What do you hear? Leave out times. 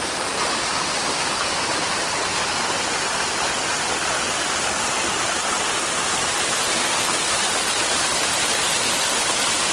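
Garden fountain spraying into a pool.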